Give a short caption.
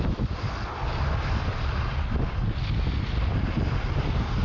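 Heavy wind buffeting the microphone while skiing downhill.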